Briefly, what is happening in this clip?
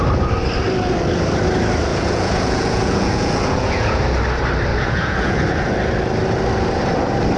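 Go-kart engine running hard under racing load.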